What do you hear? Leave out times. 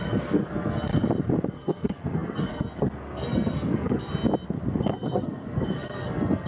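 Forklift reversing alarm beeping over loud engine and yard noise, with a few sharp knocks.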